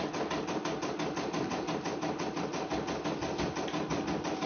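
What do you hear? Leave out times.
CNY computerized embroidery machine stitching a design during a test run, its needle going in a rapid, even stream of stitches.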